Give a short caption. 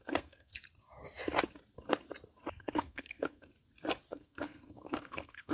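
Close-miked chewing of kimchi-braised pork ribs.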